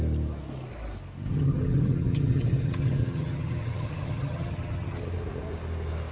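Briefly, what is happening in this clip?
BMW M4's twin-turbo S55 straight-six running through an RPi GTM aftermarket exhaust, accelerating away.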